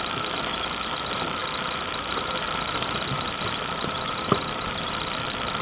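Steady mechanical drone of heavy machinery, with a few soft thumps.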